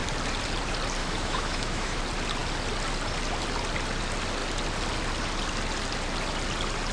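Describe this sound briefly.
Shallow river running over stones, a steady rushing of water.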